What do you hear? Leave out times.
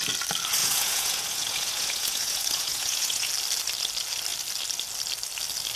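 Fish patties shallow-frying in oil in an aluminium karahi.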